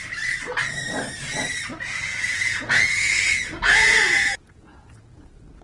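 Japanese macaques calling: a run of rising-and-falling coos, ending in two loud harsh screeches, then cutting off abruptly to a low hush about three-quarters through.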